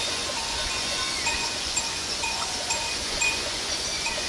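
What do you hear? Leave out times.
Bells on a herd of grazing cattle clinking irregularly at several pitches.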